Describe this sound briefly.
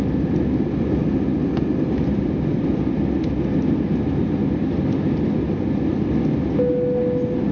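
Steady cabin noise inside an Airbus A320 in flight: the jet engines and the rush of air, a deep even roar.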